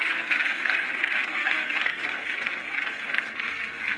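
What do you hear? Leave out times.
A large nesting colony of northern gannets calling all at once: a steady din of many overlapping calls.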